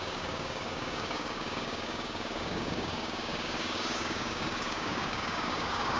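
Motorcycle engine running steadily while riding, mixed with a steady rush of wind noise.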